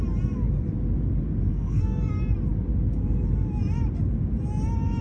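Steady, loud cabin roar of an Airbus A320 in flight, with a steady hum in it, and a baby crying over it in several short, high-pitched wails.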